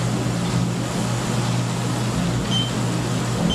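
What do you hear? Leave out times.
Thunder rumbling steadily during a passing storm, with a hiss and faint crackles.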